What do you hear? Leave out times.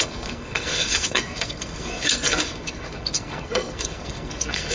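Close-up eating sounds: wet chewing and mouth noises, with scattered light clicks of chopsticks against dishes.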